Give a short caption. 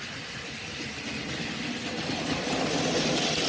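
Battery-powered Plarail toy bullet train running on plastic track, its motor whirring and wheels rattling.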